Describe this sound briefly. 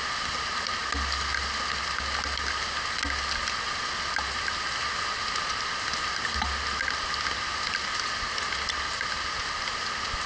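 Heavy rain heard from inside an action camera's waterproof housing: a steady muffled hiss, with irregular sharp taps as drops strike the case.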